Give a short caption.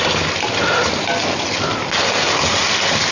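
Chicken pieces frying in oil and masala in a steel kadai, sizzling steadily, while a spatula stirs them with a few sharp knocks against the pan.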